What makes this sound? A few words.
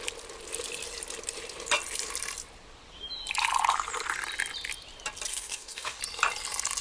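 pouring water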